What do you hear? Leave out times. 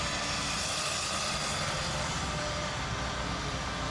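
Hydraulic excavators working topsoil.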